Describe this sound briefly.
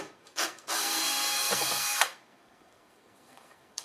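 Small clicks, taps and rattles of plastic and metal laptop parts being handled and unscrewed in a Dell Studio 1558 chassis.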